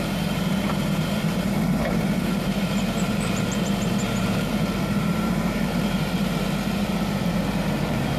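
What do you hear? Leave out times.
Hitachi compact excavator's diesel engine running steadily as it digs.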